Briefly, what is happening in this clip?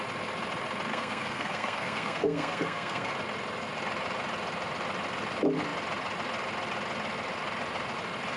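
A farm tractor's engine runs steadily.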